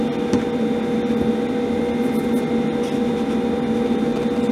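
Steady faint electrical hum made of several even tones, with faint scraping and small clicks from hands handling the circuit board.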